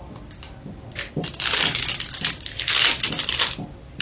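Small plastic blind bag crinkling in irregular crackles as fingers work it open, starting about a second in.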